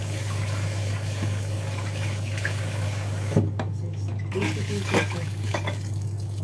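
Tap water running into a stainless steel bowl while hands swish cut tuna pieces around to rinse them, with a few clanks of the metal bowl a little past halfway as it is tilted.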